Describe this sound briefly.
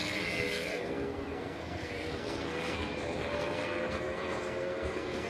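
Outboard engines of tunnel-hull racing powerboats running at high revs, a steady high-pitched drone whose pitch dips and rises a few times.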